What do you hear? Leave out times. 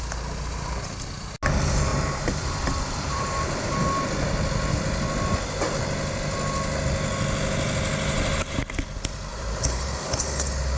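Diesel engines of a John Deere tractor and a telehandler running steadily as the tractor's hydraulics tip a silage trailer, its body rising to unload grass silage.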